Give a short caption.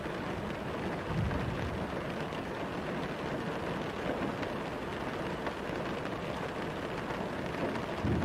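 Steady rain falling on a car, heard from inside the cabin: an even hiss of rain on the roof and windows, with a few brief low rumbles.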